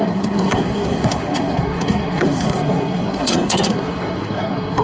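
A few knocks and clunks in a small aluminum boat while a caught catfish is handled and unhooked, the loudest a quick double knock about three and a half seconds in, over a steady motor hum.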